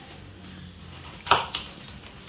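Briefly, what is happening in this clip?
Kitchen knife cutting the rind from wedges of yellow melon, with the blade and melon knocking on a wooden cutting board: scattered scraping cuts and knocks.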